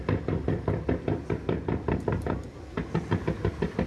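Firework barrage going off in a rapid volley of bangs, about five or six a second, with a brief lull a little before three seconds in.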